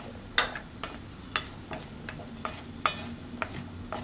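A wooden spatula stirring diced mango salsa in a stainless steel bowl: irregular clicks and scrapes of wood against metal, about two or three a second.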